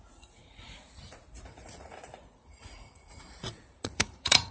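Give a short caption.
Ceiling fan running.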